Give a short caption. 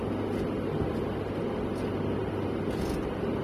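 Car driving along a busy road, its engine and tyre noise heard from inside the cabin as a steady low rumble.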